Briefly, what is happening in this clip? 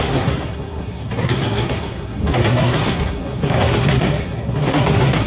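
Freight train of tank cars rolling over a railroad diamond crossing.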